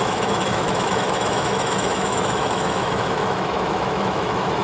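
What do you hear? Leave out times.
Kearney & Trecker 2HL milling machine running steadily at 550 RPM while a face mill takes a slow-feed finishing pass across a cast iron workpiece.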